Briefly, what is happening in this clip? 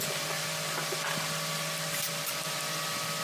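A steady machine hum, with scattered light clicks and knocks as a small turned wooden disc is handled and fitted on the lathe bed.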